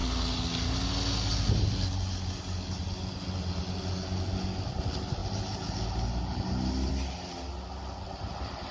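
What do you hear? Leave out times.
DeWalt 20V brushless self-propelled lawn mower running and cutting grass: a steady motor-and-blade hum over the rush of cut grass. The pitch and loudness shift as the load changes.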